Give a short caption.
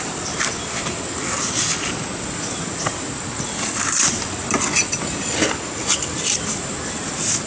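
Machete blade prying and splitting bark off a log section: irregular sharp cracks and scrapes.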